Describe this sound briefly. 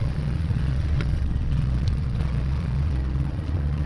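Steady road-riding noise: a low vehicle rumble with wind on the microphone.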